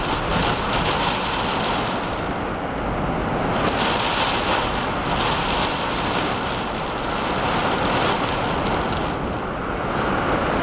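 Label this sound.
rain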